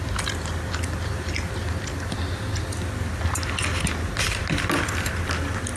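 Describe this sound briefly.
Close-miked chewing of raw sliced fish (hoe): soft, wet crunching and mouth clicks that come in scattered clusters, over a faint steady low hum.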